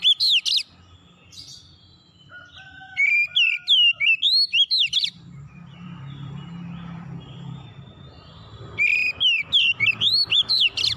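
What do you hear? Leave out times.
Oriental magpie-robin (kacer) singing.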